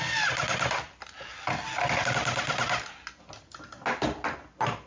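Toy battery drill with a nut-driver socket whirring on a plastic bolt, with rapid ratcheting clicks in two runs in the first three seconds, followed by a few separate plastic clicks and knocks as the toy plane parts are handled.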